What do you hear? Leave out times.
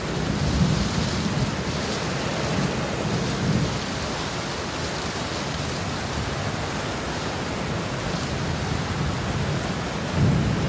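Steady rain with thunder rumbling low several times.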